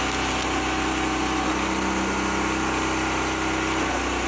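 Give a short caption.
Homemade hydraulic log splitter's engine running steadily.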